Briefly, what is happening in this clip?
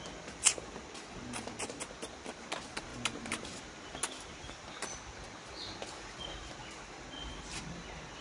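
Scattered light taps and clicks of footsteps on a wooden veranda floor, with a quiet outdoor background.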